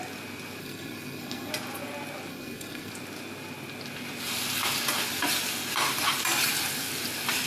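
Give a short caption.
Chopped raw banana pieces sizzling in a saucepan on a gas stove.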